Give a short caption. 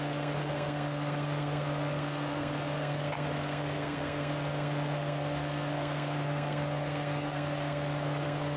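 Steady low electrical hum.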